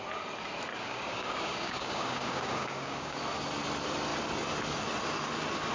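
An SUV approaching along a paved road, its engine hum and tyre noise growing steadily louder.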